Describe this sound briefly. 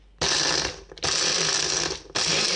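A few clicks and knocks as the mixer grinder's steel jar is handled and its lid fitted.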